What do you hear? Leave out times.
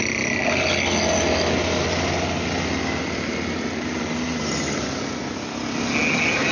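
Two-stroke kart engine idling with a steady, fast rattle.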